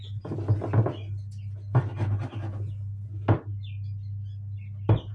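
Soft scratching and rustling of grated kaşar cheese and pasta being pushed around in a glass baking dish, with two sharp knocks, one about three and a half seconds in and one near the end.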